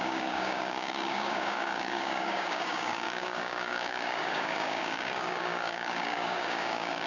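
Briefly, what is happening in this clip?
Motorcycle engines running hard as they circle the wooden wall of a well-of-death drum. The engine note wavers up and down continuously and stays loud.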